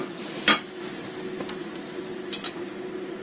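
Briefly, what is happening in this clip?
Minced beef sizzling in a frying pan as it is stirred with wooden chopsticks.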